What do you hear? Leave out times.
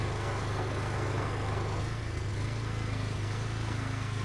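Drain jetting machine's small engine running at a steady drone while the jetting hose works in the drain.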